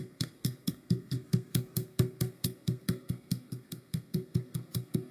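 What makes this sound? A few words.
mortar and pestle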